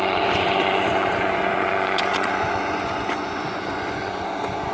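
Fresh Breeze BulliX paramotor trike's engine and propeller droning steadily overhead in flight, growing slightly fainter as it flies away.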